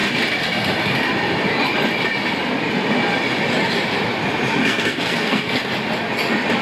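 Express train's red-and-grey LHB passenger coaches running through the platform at speed without stopping: a steady, loud rush and rumble of wheels on rail, with a faint high ring and a few clacks as the wheels pass over rail joints.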